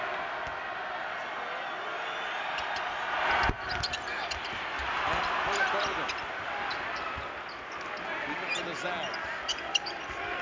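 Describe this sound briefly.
Live college basketball game sound in a large arena: a basketball bouncing on the hardwood court and many short squeaks from players' shoes over a steady crowd murmur.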